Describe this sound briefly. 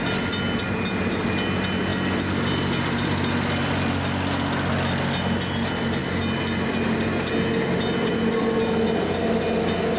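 Passenger cars of an excursion train rolling past a grade crossing: a steady rumble and rattle of wheels on rail. A rapid, evenly repeating ring from the crossing bell runs over it.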